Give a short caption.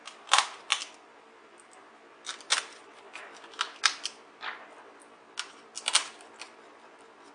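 Small hand screwdriver and screws clicking and tapping against a laptop's plastic bottom case as the screws are fastened.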